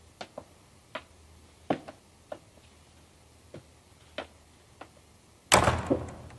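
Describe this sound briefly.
Scattered soft footsteps and light wooden knocks as a wooden cradle is carried and handled.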